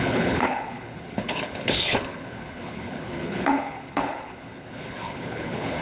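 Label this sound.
espresso machine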